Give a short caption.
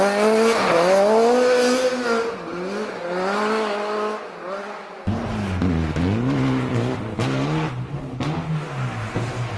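Rally car engines revving hard, their pitch climbing and dropping again and again through gear changes. There are three separate passes one after another.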